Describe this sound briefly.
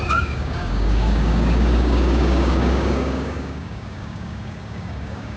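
Street traffic.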